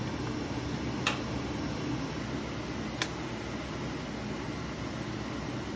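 Steady fan-like hum with two sharp clinks of a metal utensil against cookware, about one and three seconds in.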